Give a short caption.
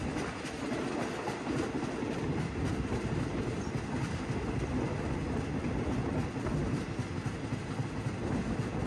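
Diesel-hauled ordinary passenger train running along the track, heard from aboard: a steady loud rolling noise with the clickety-clack of wheels over rail joints.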